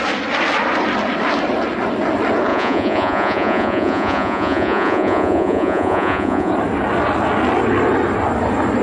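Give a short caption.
Loud, steady jet noise from an F-16A Block 15 fighter's single turbofan engine in display flight, with a crackling edge.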